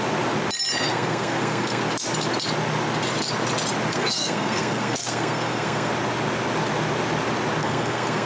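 Steady loud hiss of workshop background noise, with a few light metallic clinks in the first half as steel and brass clutch plates are set down onto the gearbox's clutch pack.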